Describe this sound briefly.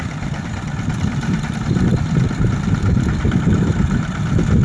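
Single-cylinder diesel engines of two-wheel walking tractors running as they haul trailers of rice sacks.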